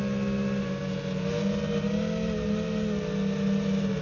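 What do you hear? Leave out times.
FPV quadcopter's electric motors and 5.1-inch propellers on a 4S battery, a steady multi-tone whine heard from the onboard camera, shifting up and down in pitch with throttle.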